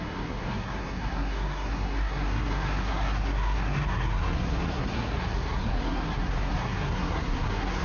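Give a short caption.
Street traffic.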